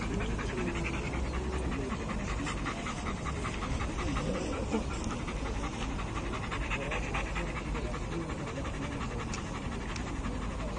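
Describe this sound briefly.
Belgian Malinois panting steadily and rhythmically with its mouth open.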